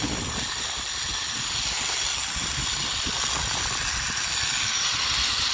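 Zipline trolley running along the steel cable at speed, with wind rushing past the microphone: a steady hiss that grows slightly louder.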